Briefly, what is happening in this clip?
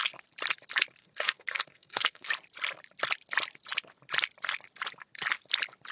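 A pug lapping water with its tongue.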